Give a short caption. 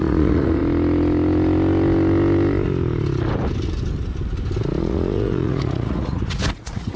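Motorcycle engines, recorded on the bikes themselves. First a Coolster 125 pit bike's small single-cylinder engine pulls up through the revs.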